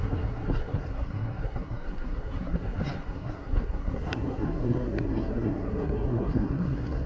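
Electric train running on the rails, heard from inside the front car: a steady low rumble with occasional sharp clicks, getting slowly quieter as the train pulls into a station.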